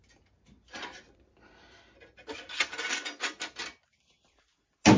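Metal engine parts being handled on a workbench: a light rub, then a run of clinks and rattles, and a sharp knock near the end.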